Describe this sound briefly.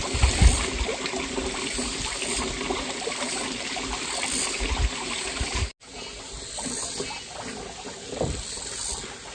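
Outdoor ambience: a steady faint rush like trickling water.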